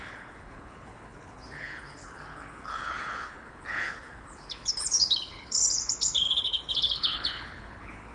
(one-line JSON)
{"title": "Maintenon, France - Crows war", "date": "2016-12-24 17:30:00", "description": "In this private wood, nobody is going and crows are living. Every evening, they talk about their day, it makes very noisy screams you can hear every winter early on the evening (something like 5 PM). I put a microphone in the forest and went alone in the kindergarden just near. At the beginning of the recording, a blackbird sing very near the recorder. A plane is passing by and after, the crows make war, as every evening. This is christmas and there's a lot of cars driving the small street called rue Thiers.", "latitude": "48.59", "longitude": "1.58", "altitude": "110", "timezone": "GMT+1"}